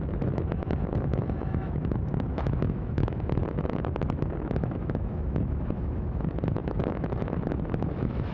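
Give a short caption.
Large fireworks display.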